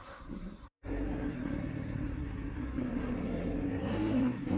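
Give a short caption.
Gas chainsaw revving up and falling back again and again as it cuts through fallen branches.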